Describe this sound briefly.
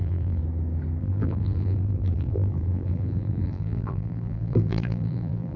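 A boat's motor running low and steady.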